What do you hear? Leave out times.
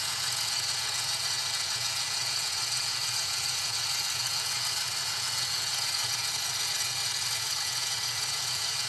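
Drill press spinning a StewMac Safe-T-Planer cutter disc, running steadily while it shaves the face of a wood block, with a high hiss from the cut.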